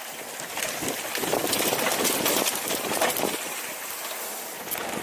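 Mountain bike rolling fast down a dry dirt trail: tyres hissing and crunching on the dirt, with a stream of small clicks and rattles from the bike.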